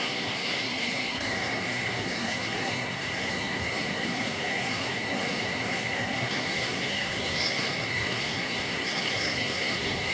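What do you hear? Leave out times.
Large engine lathe turning a big metal shaft, the cutting tool shearing off chips with a steady high-pitched squeal over the machine's running hum. The squeal jumps to a new steady pitch a few times.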